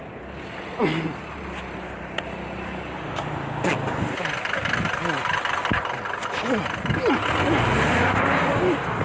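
A motor vehicle engine running close by, a steady low hum that grows louder over the second half, with people talking over it.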